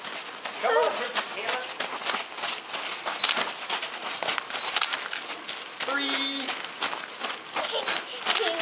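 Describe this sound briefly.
Running footsteps crunching on packed snow, a quick steady patter all the way through.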